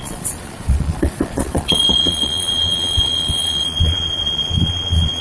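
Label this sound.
buzzer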